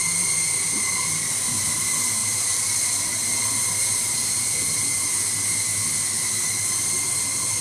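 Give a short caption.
Twister Bell 47 RC helicopter's electric motor and rotors whining in flight.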